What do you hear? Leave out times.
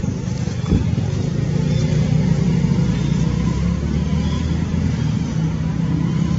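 A motor engine running steadily, a low hum, with faint voices in the background.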